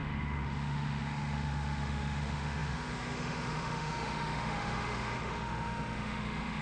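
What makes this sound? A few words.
outboard motor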